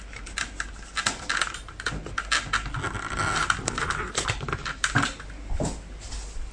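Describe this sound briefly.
Handling noise from a phone being fitted onto a stand: irregular faint clicks, taps and rubbing.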